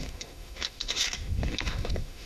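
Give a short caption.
Shotgun being picked up and handled: a string of irregular sharp metallic clicks and rattles, with scraping and shuffling between them.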